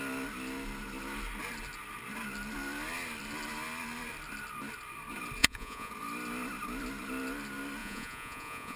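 Off-road dirt bike engine close to the microphone, its revs rising and falling over and over as it is ridden along a rough trail. A single sharp knock comes about five and a half seconds in.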